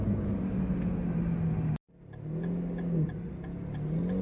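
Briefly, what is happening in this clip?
Ferrari Enzo's V12 engine heard from inside the cabin while driving, its note rising and falling in pitch as the car accelerates and eases off.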